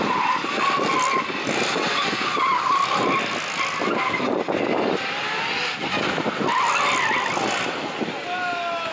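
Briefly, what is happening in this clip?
Small stunt car (a Mini) on a gymkhana run.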